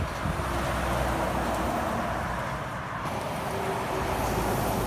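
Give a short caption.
Heavy diesel trucks and trailers passing on a highway: engines running and tyres on the road, each pass swelling and fading. The sound changes suddenly several times where the footage cuts from one pass to the next.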